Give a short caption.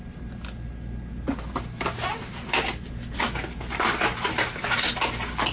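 Packaging from a trading-card box being handled.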